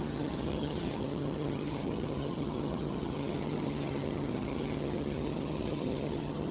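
Steady rush of river water pouring over a low-head dam and churning in the rapids below it.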